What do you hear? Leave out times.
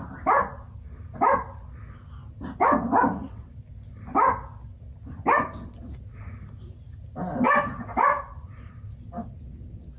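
Biro Biewer puppies yapping while they play.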